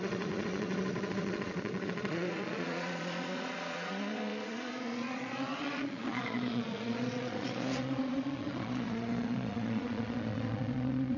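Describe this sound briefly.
Two Honda Civic hatchbacks' four-cylinder engines revving hard and accelerating away through the gears in a drag race. Their pitch climbs, drops at each upshift and climbs again.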